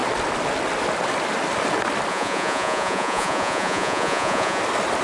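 Shallow mountain creek rushing steadily over rocks and stones, a constant even rush of water.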